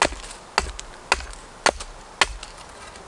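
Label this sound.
axe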